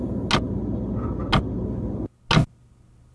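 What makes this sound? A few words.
ticking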